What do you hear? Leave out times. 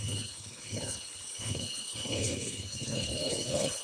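Electric hand mixer switched on and running, its motor giving a high whine that wavers in pitch as the beaters cream butter and brown sugar in a plastic bowl.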